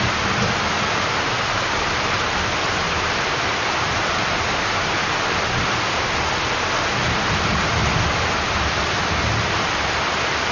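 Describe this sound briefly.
Steady, heavy rain hissing down in a thunderstorm.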